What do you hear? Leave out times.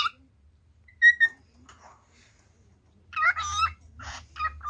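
Cockatiel singing: short clear whistles and twisting, warbled notes.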